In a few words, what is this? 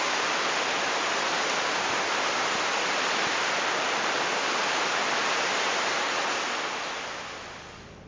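fumarole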